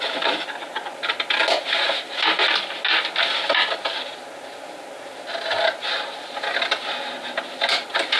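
Scissors snipping through cardstock, with the paper rustling as it is handled: a run of sharp snips in the first half, a short pause, then more snips near the end.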